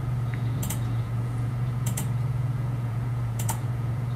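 Computer mouse button clicked three times, about a second and a half apart, each click a quick double tick of press and release, over a steady low hum.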